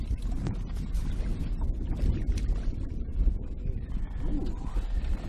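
Wind buffeting the camera microphone, a loud uneven low rumble. The sound drops out completely for a split second about a third of half a second in.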